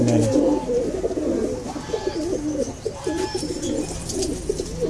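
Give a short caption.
A flock of domestic pigeons cooing steadily, many low coos overlapping one another.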